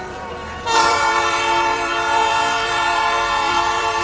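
Canadian Pacific diesel locomotive's air horn sounding a loud, steady multi-note chord. It starts abruptly about a second in and is held without a break, sounded as the train nears the level crossing.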